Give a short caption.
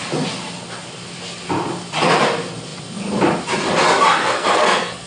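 A baby sulcata tortoise crawling across newspaper, its claws and shell scraping and rustling the paper in several loud bursts.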